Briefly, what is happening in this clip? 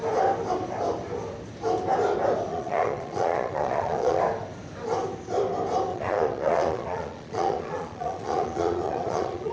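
Dogs in an animal shelter's kennels barking and yipping over and over, almost without a pause.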